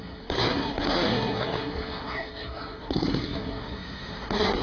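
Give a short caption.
Aerial firework shells bursting overhead: a long run of sharp bangs, often several in quick succession, each trailing off into rumbling noise.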